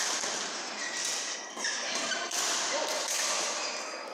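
Badminton rally: several sharp racket smacks on a shuttlecock, a second or so apart, with a brief shoe squeak on the court floor.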